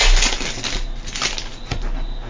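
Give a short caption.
A trading-card pack wrapper being torn open and crinkled by hand.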